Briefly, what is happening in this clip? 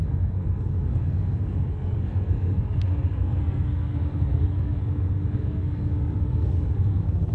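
Steady low rumble of road and engine noise inside a vehicle's cabin while it cruises at highway speed.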